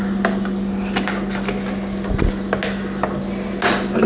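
Light clicks and knocks of a plastic oil bottle being handled over an aluminium pressure cooker as oil is poured in. There is a low knock about halfway through and a sharper click near the end, over a steady low hum.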